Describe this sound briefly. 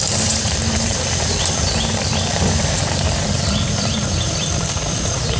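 Parippu vada (Kerala dal vada) patties frying in hot oil in a pan: a steady sizzle with many small crackles.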